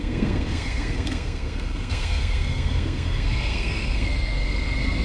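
Triumph Tiger 900 Rally Pro's three-cylinder engine running, with a deep steady rumble.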